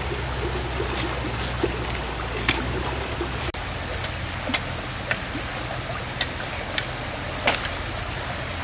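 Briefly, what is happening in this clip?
Steady noise like running water, with scattered sharp clicks.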